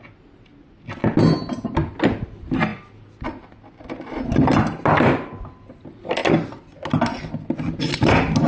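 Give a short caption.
Metal parts of a dismantled vacuum cleaner motor (armature, steel bracket, stator housing) being handled, knocked together and set down on a wooden desk: irregular clusters of sharp knocks and clinks with quieter gaps between them.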